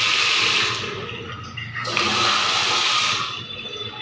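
Water running from a single-lever basin mixer tap into a ceramic washbasin. The flow eases about a second in, comes back strongly at two seconds, and is shut off near the end.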